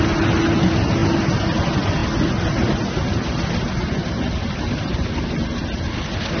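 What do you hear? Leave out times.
English Electric Class 50 diesel locomotive's 16-cylinder engine running as the locomotive draws away, the sound gradually fading.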